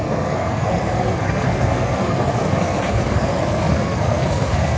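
Freight train of covered car-carrier wagons rolling past, a loud, steady noise of steel wheels running on the rails.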